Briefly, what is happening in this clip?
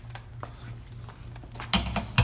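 Cordless drill with a socket running a hex bolt down into the aluminium platen arm: a couple of short spurts.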